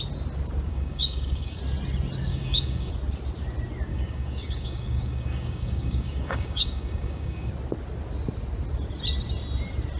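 A 56-degree wedge striking a golf ball off bare ground: one sharp click about six seconds in, followed by a fainter tick about a second and a half later. Faint bird chirps sound on and off.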